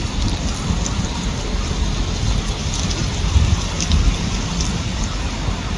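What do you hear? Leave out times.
Outdoor wind and light rain: wind rumbling unevenly on the phone's microphone over a soft hiss, with scattered faint ticks of raindrops.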